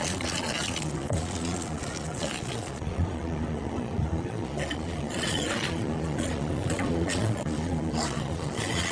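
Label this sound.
dough mixing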